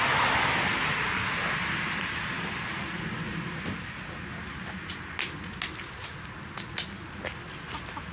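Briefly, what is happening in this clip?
Hens pecking at pieces of yellow jacket nest comb on asphalt: a few sharp beak taps and soft clucking. A steady high-pitched trill of crickets runs underneath.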